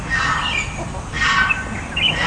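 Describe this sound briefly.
Hens clucking and chirping: scattered short calls.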